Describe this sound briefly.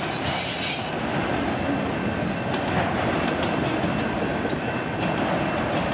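Canadian National autorack freight train rolling past: a steady rumble and clatter of steel wheels on the rails.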